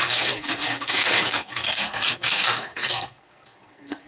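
A stack of hockey trading cards shuffled and slid against each other in the hands: a quick run of papery rustling and flicking for about three seconds, then a couple of faint clicks.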